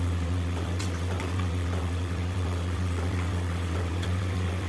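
A steady low hum, with a few light clicks of a steel spoon handle knocking against a steel pot as potato slices are stirred in water.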